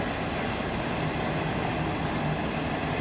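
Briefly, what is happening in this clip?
Passenger train of conventional coaches rolling past.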